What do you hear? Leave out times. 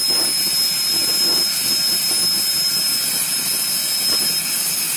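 Learjet 25's General Electric CJ610 turbojet engine running steadily during a ground run, a loud high-pitched whine over a rushing noise.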